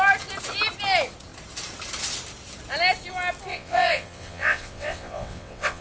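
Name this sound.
chicken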